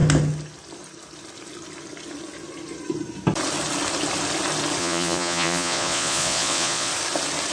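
Yogurt and beef gravy sizzling and bubbling in a non-stick pan as it is fried down until the oil separates. It is a steady hiss from about three and a half seconds in, after a brief burst of spatula stirring noise at the start.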